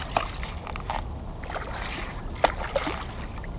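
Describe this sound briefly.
Water sloshing and gurgling against a plastic kayak hull, with scattered small plinks and splashes over a steady low rumble of wind on the microphone.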